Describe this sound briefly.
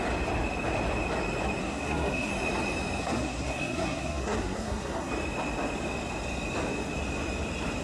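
New York City subway M train running along the platform: a loud steady rumble of wheels on rail.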